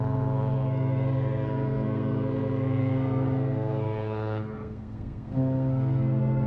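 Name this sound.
ship horn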